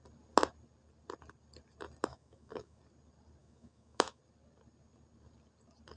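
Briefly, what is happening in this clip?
Close-up crunching and chewing of a homemade clay stick coated in wet multani mitti (Fuller's earth) paste. It comes as irregular sharp crunches.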